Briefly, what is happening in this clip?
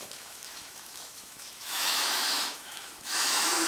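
Nemo Tensor inflatable sleeping mat being unrolled and blown up: nylon fabric crinkling and rushes of air as it fills.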